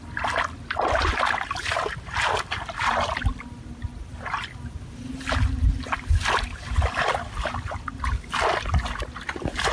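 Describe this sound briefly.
Hands and feet sloshing and splashing through shallow muddy water and submerged grass in a run of irregular bursts as someone feels about for fish by hand.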